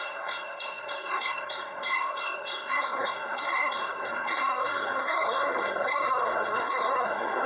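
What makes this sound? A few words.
crossing bell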